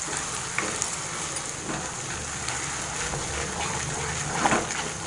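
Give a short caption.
Ground masala paste sizzling in butter in a kadai, stirred and pushed around with a spatula, with small crackles over a steady frying hiss.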